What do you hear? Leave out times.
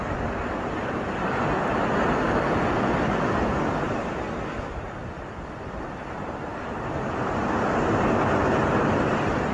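Sea surf breaking on a sandy beach among rocks.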